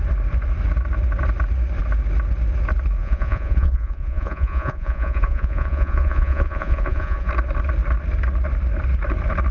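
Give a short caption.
Loud, steady wind noise on the microphone of a camera mounted on a hang glider's keel as the glider flies through the air.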